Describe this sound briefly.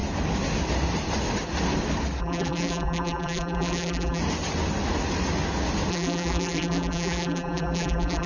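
Freight train of open-top box wagons rolling past at speed: a loud, steady rumble and clatter of steel wheels on the rails.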